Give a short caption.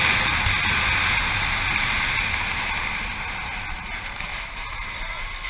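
Steady rushing noise.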